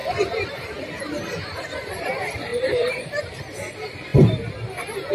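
Kannada speech with background chatter, and a single dull thump about three-quarters of the way through.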